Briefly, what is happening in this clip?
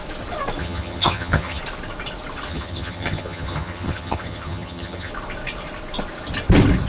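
A red tabby-and-white domestic cat grooming itself, its tongue making soft wet licking clicks in two runs.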